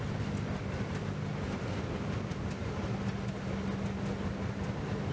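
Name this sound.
tractor engine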